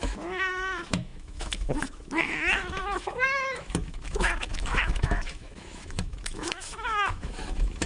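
Cats meowing several times in long, wavering calls, with scattered knocks and taps.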